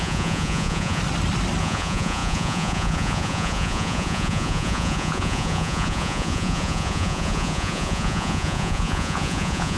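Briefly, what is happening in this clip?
Lake fountain jets splashing steadily onto the water surface, an even hiss, with a low steady hum underneath.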